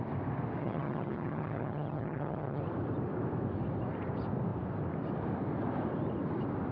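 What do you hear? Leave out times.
Steady rushing of wind and surf on the microphone on an exposed rocky shore.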